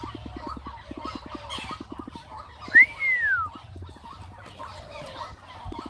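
Captive white-breasted waterhens calling in runs of fast, low clucks, with one loud whistled note about two and a half seconds in that rises and then falls.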